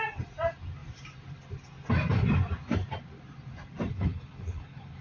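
A small dog yips a few times, then the SA133 railcar's wheels knock and clatter over rail joints and points, with the loudest knock about two seconds in.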